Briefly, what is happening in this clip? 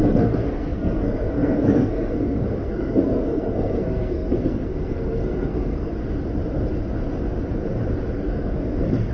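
JR West 521 series electric train running, heard inside its leading car: a steady low rumble of wheels on rails that grows gradually louder as the train gathers speed.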